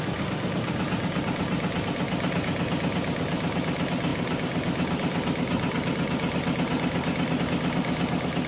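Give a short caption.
HighTex GLK700-5030 heavy-duty programmable pattern sewing machine stitching wide webbing sling with thick thread: a steady, rapid run of needle strokes with the hum of its drive as the clamp frame moves through the pattern.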